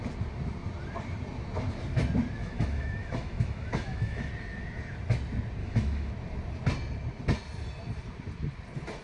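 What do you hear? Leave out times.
Indian Railways passenger coach rolling slowly into a station, heard from its open doorway.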